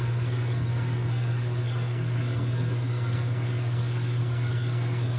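Logan 6560 metal lathe running with a steady hum while a drill in the tailstock bores into a spinning nylon bar.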